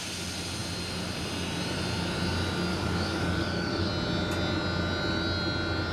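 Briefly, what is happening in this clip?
Locomotive standing at the head of the train: a steady hum with high whining tones.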